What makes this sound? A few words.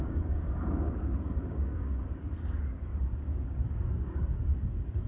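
jet airliner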